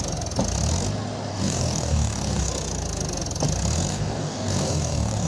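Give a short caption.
Mahindra tractor's diesel engine running under load as it hauls a loaded trolley through deep mud, its pitch slowly rising and falling.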